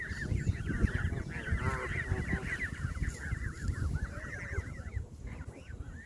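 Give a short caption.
Canada goose goslings peeping, many short high calls overlapping one another.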